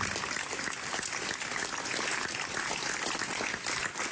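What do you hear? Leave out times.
Audience applauding.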